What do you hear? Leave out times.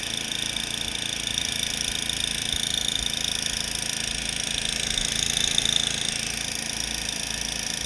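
Two-stage snowblower's engine running steadily under load as it drives through deep snow, with a constant high hiss over the engine's even low pulse.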